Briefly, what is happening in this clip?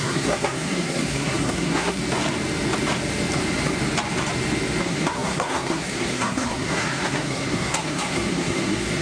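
Egg, minced pork and rice sizzling on a flat iron teppanyaki griddle, with scattered sharp clicks and scrapes of metal spatulas on the plate over a steady low hum.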